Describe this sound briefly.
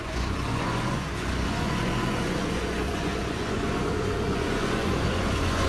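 A 2.5-ton diesel forklift's Mitsubishi engine running as the forklift drives about.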